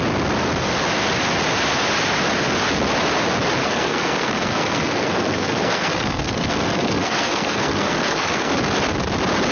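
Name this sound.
wind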